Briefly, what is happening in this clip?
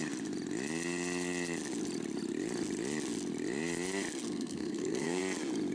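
Small single-cylinder two-stroke gasoline engine (RCGF 26cc) on an RC biplane, revved in a series of quick throttle blips, its pitch rising and falling.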